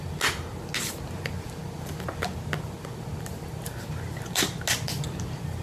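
About six sharp slaps of hands striking each other during sign language signing. The loudest come about half a second in and just before the end, with a quick group around four and a half to five seconds.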